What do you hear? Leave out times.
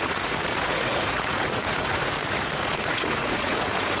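Steady watery patter and sloshing as an Indian rhinoceros wallows and lies down in a shallow muddy pool.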